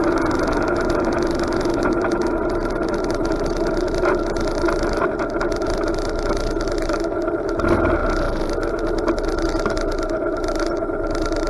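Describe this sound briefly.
Motorcycle engine running under way, heard through the bike-mounted action camera's microphone.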